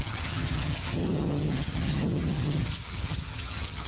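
A shallow creek running in a steady rush, with two louder, lower rumbling stretches about one and two and a half seconds in.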